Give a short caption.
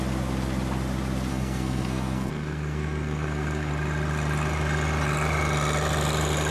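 Compact tractor diesel engine running steadily.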